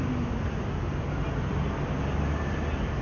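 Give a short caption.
Steady low outdoor rumble.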